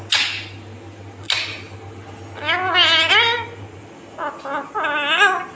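Rose-ringed (Indian ringneck) parakeet calling: two short sharp calls in the first couple of seconds, then two wavering, warbling phrases near the middle and toward the end.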